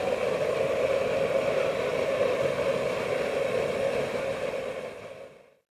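Homemade waste-oil stove, burning waste cooking oil and machine oil, running with a steady rushing noise under a pot at the boil. It fades out to silence near the end.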